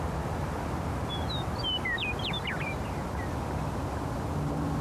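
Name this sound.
meadowlark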